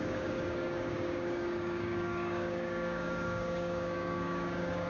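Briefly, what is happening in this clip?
Hydraulic power unit of a Dalongkai Y81K-400 scrap metal baler running.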